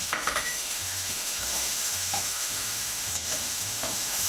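Chicken, onions and freshly added chopped tomatoes sizzling steadily in a hot metal pan. A spatula scrapes and stirs through the mixture in a few separate strokes.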